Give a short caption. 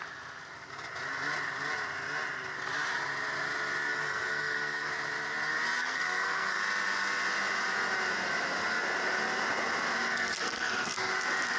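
Ski-Doo MXZ 700 snowmobile's two-stroke twin engine running under way.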